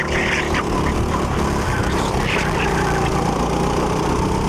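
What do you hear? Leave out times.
Go-kart engine running hard, heard onboard from the driver's seat, its pitch rising and falling slightly through the corners.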